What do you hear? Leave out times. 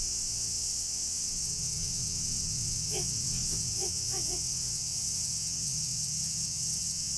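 A loud, steady chorus of cicadas buzzing.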